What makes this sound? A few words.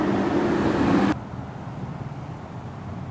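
car engine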